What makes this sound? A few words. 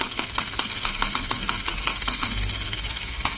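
scanner software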